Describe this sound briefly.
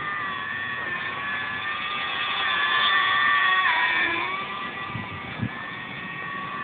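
RC model airplane's motor whining in flight.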